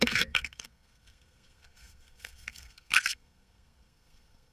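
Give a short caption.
Short bursts of rustling and scraping from dry palm fronds and fibre being handled.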